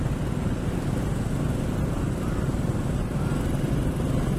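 Motor scooter engine running steadily at road speed, with wind rushing over the microphone of a moving vehicle.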